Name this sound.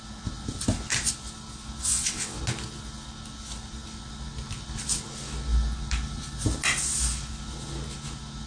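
diamond painting pen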